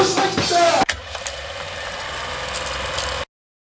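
A live rock band playing for about the first second, cut off by a sharp click as the VHS recording ends; the steady hiss and low hum of blank videotape follow, stopping abruptly into silence about three and a half seconds in.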